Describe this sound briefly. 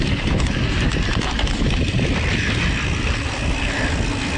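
Mountain bike ridden over a dry dirt trail, heard from a handlebar-mounted camera: wind buffeting the microphone and tyres rumbling on the dirt, with a few sharp clatters of the bike over bumps.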